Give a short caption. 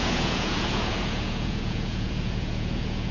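Touchless car wash spray jets of a Belanger Kondor KL2 doing the medium pressure rinse, heard from inside the car.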